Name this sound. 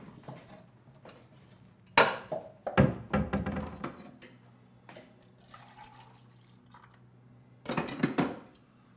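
dishes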